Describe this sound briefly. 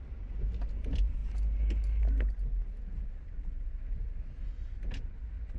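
Car cabin noise while driving slowly on a wet street: a steady low engine and road rumble with irregular clicks and rattles.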